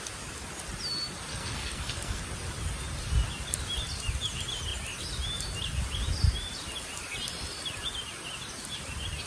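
Small birds chirping in a quick, busy run of short high notes through the second half, over a gusty low rumble and a few faint crackles from a wood campfire.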